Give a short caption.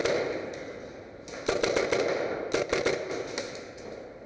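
Airsoft guns firing in short bursts.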